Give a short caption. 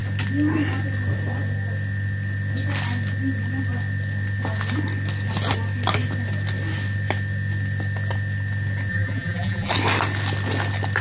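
Clear plastic packaging film and bubble wrap crinkling and crackling in irregular bursts as they are handled and pulled off a phone.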